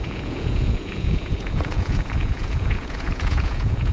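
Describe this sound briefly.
Wind buffeting the microphone with a steady rumble, over the clatter and rattle of a mountain bike rolling along a rough trail.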